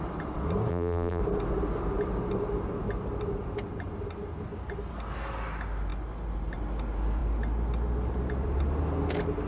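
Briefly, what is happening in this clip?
Shelby GT500's supercharged V8 heard from inside the cabin under tyre and wind noise.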